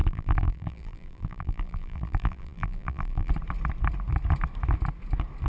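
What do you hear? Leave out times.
Horse-drawn carriage rolling fast over a dirt track: a dense, irregular run of knocks and rattles from the wheels and frame over a low rumble, with the horse's hoofbeats in among them.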